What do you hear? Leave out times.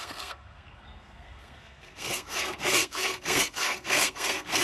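Hand saw cutting through rosewood in quick, steady back-and-forth strokes.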